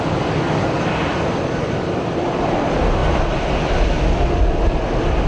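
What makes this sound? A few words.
jet engine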